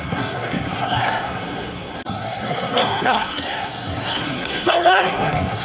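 A basketball game on a hardwood court: a ball bouncing, sneakers squeaking and voices calling out across the gym. A couple of sharp thumps about five seconds in are the loudest sounds.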